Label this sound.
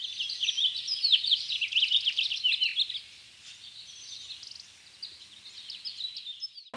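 birds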